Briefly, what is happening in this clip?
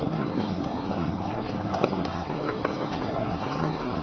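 A puppy eating soaked kibble from a stainless steel bowl: wet chewing with many irregular sharp clicks, over a steady low hum.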